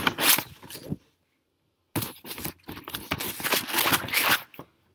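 Paper rustling and crinkling, in two spells: one that stops about a second in and a longer one from about two seconds in.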